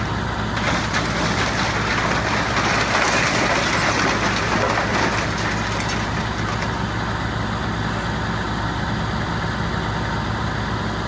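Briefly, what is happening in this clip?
Hitachi high-reach demolition excavator's diesel engine running steadily.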